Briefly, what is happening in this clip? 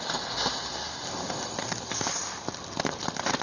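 Weco Crazy Chicken novelty ground fountain burning.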